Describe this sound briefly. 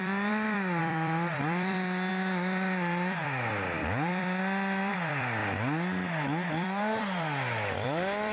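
Petrol chainsaw at full throttle cutting into a standing tree trunk to fell it, the engine note sagging and wavering as the chain bites into the wood.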